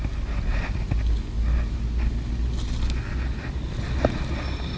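Steady low rumble of wind buffeting a GoPro's microphone, with faint rustles and a soft tick or two from feet and fishing line moving through grass.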